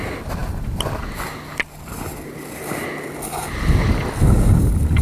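Wind buffeting the camera microphone in rough low gusts, strongest about three and a half to four and a half seconds in, with a single sharp click about one and a half seconds in.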